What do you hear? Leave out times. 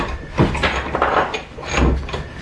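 Irregular knocks, clinks and scrapes of a sinker mould being handled and opened to free freshly cast lead snapper sinkers.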